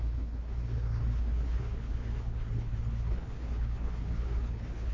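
Outboard motor running steadily at trolling speed, about 6 mph, under the rush of the boat's wake and wind noise.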